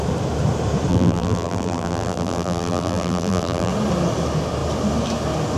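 Steady low rumble of the Michigan stern-wheel cruise boat running under way, heard from its open deck.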